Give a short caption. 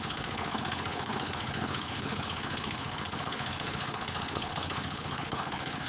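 Mini screw press for crude palm oil running steadily under load, its drive, gearing and turning screw making a loud, even mechanical noise that does not change.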